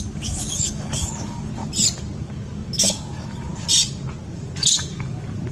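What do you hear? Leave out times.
A young macaque screaming in distress, shrill cries repeated almost without a break.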